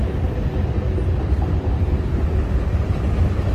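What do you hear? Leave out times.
Diesel freight train rumbling steadily, a deep low-pitched drone.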